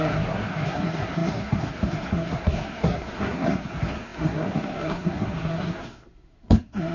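Handheld immersion blender motor running in a bowl of egg and cream cheese batter, with a steady hum and many small clicks from the blade working the mix. Near the end it stops for under a second, with one sharp click in the pause, then starts again.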